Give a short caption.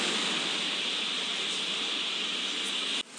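A fire truck's engine runs steadily.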